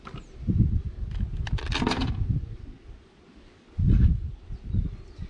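Wooden honey-super boxes of a stingless-bee hive being handled: scrapes and knocks of wood with dull thumps, the loudest a little after three and a half seconds in.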